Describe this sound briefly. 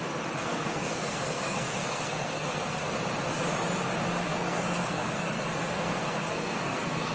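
2003 Ford F-150 engine idling steadily under the open hood, running lean with a vacuum leak at an intake rubber boot (codes P0171 and P0174, bank 1 and bank 2 too lean). Short bursts of high hiss come and go over the running engine.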